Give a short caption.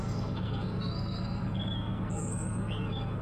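Narrowboat engine running steadily with an even low hum, while small birds chirp on and off over it.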